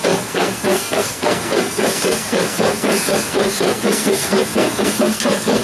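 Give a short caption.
Narrow-gauge steam locomotive pulling away.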